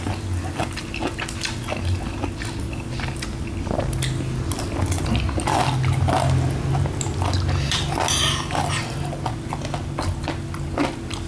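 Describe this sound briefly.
Metal spoons and forks clinking and scraping on plates in many short, irregular clicks, mixed with chewing and crunching of food. A faint steady hum runs underneath.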